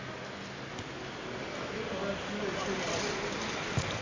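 Open-air football pitch ambience: a steady noisy hum with faint distant shouting from players, ending in a single sharp thump of a football being kicked.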